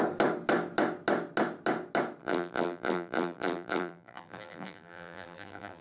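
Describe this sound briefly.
Hammer tapping a long screwdriver used as a drift against the old top outer bearing race in a Kawasaki Z1000SX steering headstock, knocking out the pitted race.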